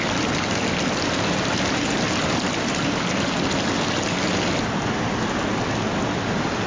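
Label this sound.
water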